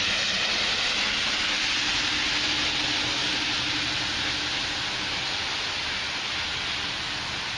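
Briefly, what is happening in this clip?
Steady rainfall.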